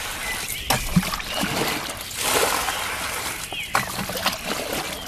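Muddy water sloshing and splashing in several bursts as a plastic bucket scoops it up and tips it out, bailing a shallow ditch.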